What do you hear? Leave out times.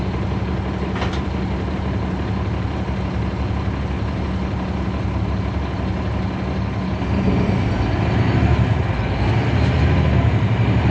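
Caterpillar C13 diesel engine of a 2009 NABI 40-SFW transit bus, heard from the rear seats inside the bus, running with a steady low drone.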